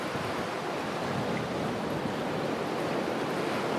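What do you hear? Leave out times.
Shallow ocean surf washing in and out on a beach, a steady rush with three louder surges of water.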